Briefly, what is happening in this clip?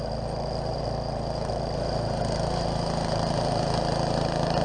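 Petrol snowblower engine running steadily under load while the machine chews and throws snow.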